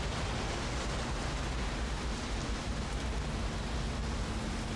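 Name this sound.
ambient noise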